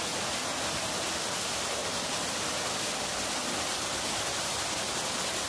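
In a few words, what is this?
waterfall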